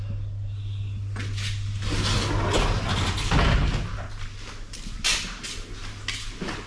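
Footsteps on a stone-tiled floor as someone walks through, with a steady low hum underneath and one louder dull thump a little past the middle.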